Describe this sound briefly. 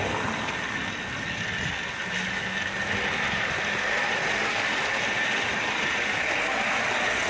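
Steady rushing noise of wind and rolling tyres during a bicycle ride.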